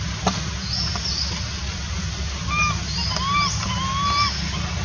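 Three short, faint arching calls from a macaque about halfway through, over a steady low rumble and short high chirps repeating about once a second.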